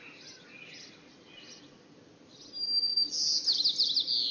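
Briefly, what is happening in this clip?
Birdsong over a faint steady outdoor background: repeated short high chirps.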